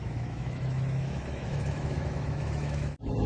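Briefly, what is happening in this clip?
Quad bike (ATV) engine running under way, its note stepping up and back down with the throttle over a steady rushing noise.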